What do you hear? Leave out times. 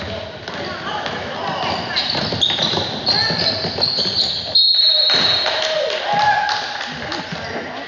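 Basketball game on a hardwood gym court: sneakers squeaking over and over, the ball bouncing, and players' and spectators' voices.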